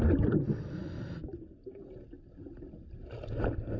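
Underwater breathing of a diver on a regulator: a burst of bubbling exhaust at the start, then a short hiss of a breath drawn in about a second in. Rough bubbling starts building again near the end.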